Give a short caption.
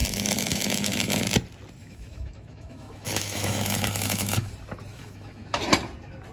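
Stick (arc) welding on steel: two short bursts of arc crackle as tack welds are laid.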